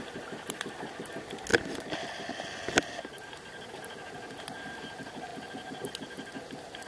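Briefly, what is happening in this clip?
Lumix TZ10 lens motor picked up inside the camera's sealed underwater housing: a fast, steady mechanical pulsing buzz.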